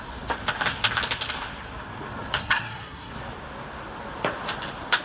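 New Year's Eve fireworks and firecrackers going off: a quick cluster of sharp bangs and cracks about half a second to one and a half seconds in, then scattered single bangs, over a steady low rumble of background noise.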